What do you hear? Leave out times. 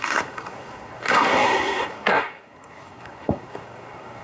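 A series of irregular sharp knocks and clicks, like hard objects being handled and set down.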